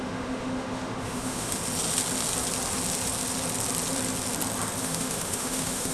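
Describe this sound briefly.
Beef sizzling on a hot cast-iron grill plate.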